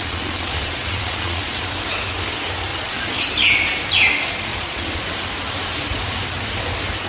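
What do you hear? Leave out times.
Field insects trilling steadily at a high pitch, over a low steady hum, with short bird chirps breaking in a few times.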